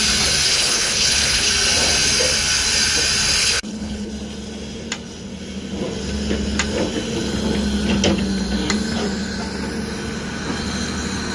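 Construction-site noise. A loud steady hiss runs for about four seconds, then cuts off. After that a machine's engine runs steadily, with a few short sharp clicks and knocks.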